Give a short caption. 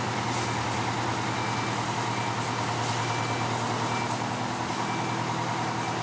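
Tiller ladder fire truck's diesel engine idling steadily, with a faint high beep repeating evenly throughout and a few short hisses now and then.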